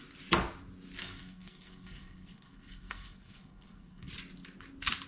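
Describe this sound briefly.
Craft materials being handled: irregular crinkling and rustling with a few louder sharp snaps.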